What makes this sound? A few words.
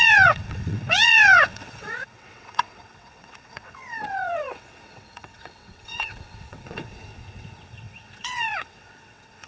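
kitten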